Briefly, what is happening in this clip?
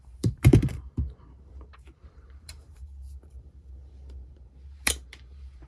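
Scissors snipping the plastic nozzle tips off two-part epoxy containers.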